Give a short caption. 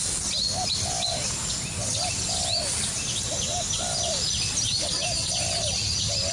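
Dove cooing.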